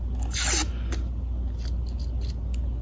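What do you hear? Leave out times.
A clear acrylic remote-control holder being handled: scattered light clicks and taps of the plastic.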